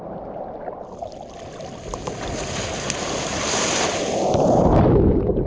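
Ocean wave breaking close by, its hissing crest building over a few seconds. About four and a half seconds in, the whitewater washes over the microphone in a loud rushing surge, then fades back to the wash of the sea.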